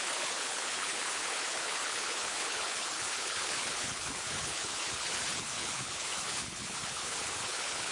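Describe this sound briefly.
Twin waterfall, two streams falling down a steep rock face into one plunge pool: a steady, unbroken rush of falling water.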